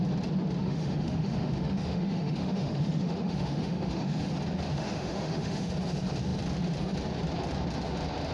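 Steady running noise inside a ČSD class M262.1 diesel railcar under way, an engine drone mixed with wheels rolling on the rails. The low drone weakens in the second half.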